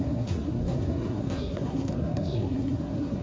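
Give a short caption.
Pen writing on lined notebook paper: a run of short stroke sounds as the words are written, over a steady low hum.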